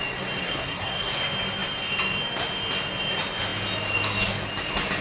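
WTS-2E automatic soldering machine running: a steady hum with a thin high whine over it, growing louder about three and a half seconds in, and a few sharp mechanical clicks, the loudest near the end.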